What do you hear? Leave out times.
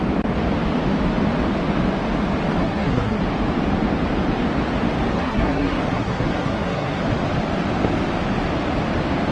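Rushing water: a steady, even rush with no breaks or rhythm.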